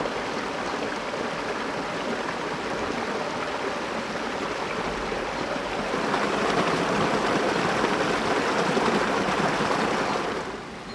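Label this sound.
stream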